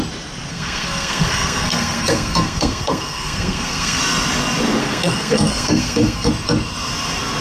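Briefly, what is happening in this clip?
Hammer driving a wood chisel into a timber beam: short runs of sharp blows, a few at a time, with pauses between them.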